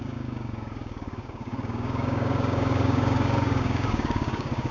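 Honda Fourtrax 420 quad bike's single-cylinder engine running under way at a steady pace. It gets louder as it pulls harder from about one and a half seconds in, then eases to a lower, plainly pulsing note about four seconds in.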